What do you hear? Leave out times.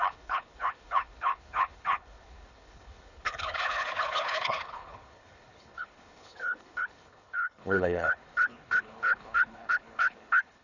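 Young Rio Grande turkeys (jakes) gobbling several times, between runs of quick, evenly spaced yelps.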